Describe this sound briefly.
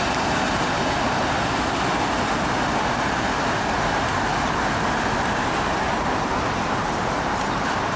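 Toronto's Bombardier Flexity Outlook streetcars running on street track, mixed with passing road traffic.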